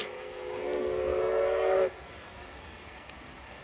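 Electric locomotive's horn blown once for about two seconds, several steady tones together, swelling louder and then cutting off sharply. A single click comes just before it.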